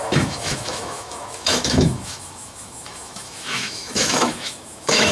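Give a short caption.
A thin wooden board being shifted and set down on a wooden floor: irregular knocks and short scrapes of wood on wood.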